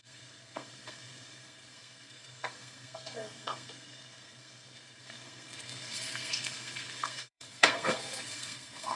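Cooked white rice sizzling in hot olive oil in a frying pan as it is poured in and stirred with a wooden spoon, with a few light knocks against the pan. The sizzle grows louder about six seconds in and cuts out for a moment shortly after, over a low steady hum.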